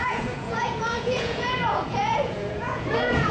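Children shouting and calling out in a series of high-pitched calls, over the general noise of the rink.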